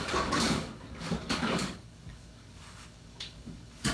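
Kitchen handling noises: rustling and clattering for about two seconds, then a quieter stretch broken by one sharp knock near the end.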